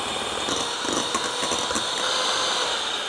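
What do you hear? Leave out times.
Electric hand mixer beating egg whites in a glass bowl.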